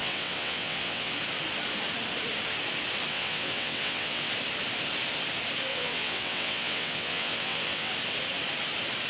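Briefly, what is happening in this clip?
Urlătoarea waterfall pouring down a rock face, heard up close as a loud, steady rush of falling water.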